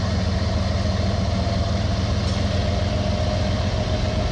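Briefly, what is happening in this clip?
CSX diesel-electric freight locomotives running with a steady, loud low engine drone as the train moves slowly.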